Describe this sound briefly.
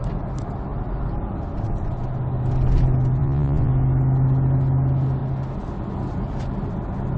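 Cabin sound of a Ford Lightning pickup at high speed, with steady engine and road noise.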